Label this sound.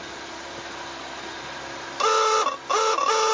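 boat horn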